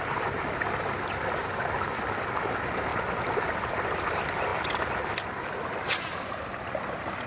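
Steady rushing outdoor noise with no clear pitch, with a few short sharp clicks in the second half.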